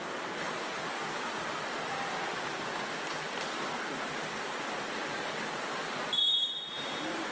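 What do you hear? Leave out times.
Steady, even background hiss of the open-air volleyball venue.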